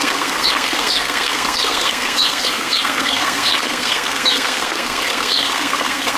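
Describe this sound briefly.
Cascading waterfall pouring over rocks in a steady rush of water.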